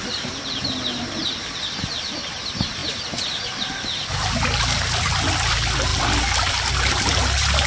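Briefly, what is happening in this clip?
Chickens clucking now and then, with a fast, high chirping running over them.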